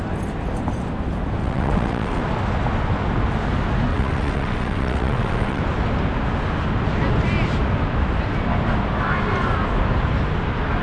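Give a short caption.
City street ambience.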